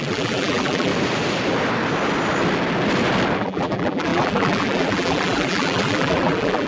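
Wind rushing over the microphone on a moving motorbike, a loud steady roar of noise that dips briefly about halfway through.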